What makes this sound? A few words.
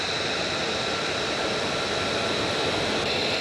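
jet engine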